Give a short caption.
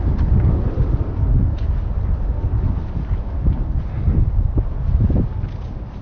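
Wind buffeting the microphone: a low rumble that swells and drops in uneven gusts.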